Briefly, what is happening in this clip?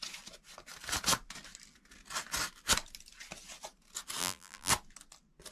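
Ozark Trail D2 folding knife slicing through corrugated cardboard in many short, irregular cutting strokes.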